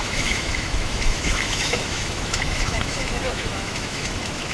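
Water lapping and splashing around a floating plastic pontoon, with faint voices in the background.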